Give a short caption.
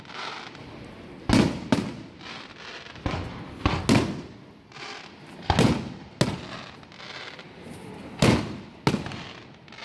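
Aerial fireworks display.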